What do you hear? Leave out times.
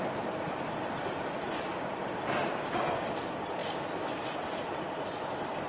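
Intercity passenger train coaches rolling past, wheels clicking over rail joints in a steady rhythm over a running rumble that eases as the train pulls away.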